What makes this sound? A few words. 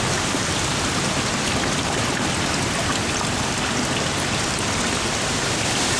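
fish splashing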